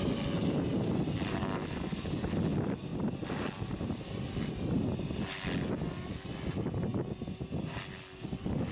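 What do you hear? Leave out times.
Align T-Rex 500 electric RC helicopter flying, its rotor and motor making a steady whine that shifts slightly in pitch as it manoeuvres.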